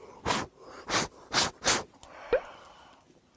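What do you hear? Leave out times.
A man blows five quick puffs of breath on a dropped shellfish.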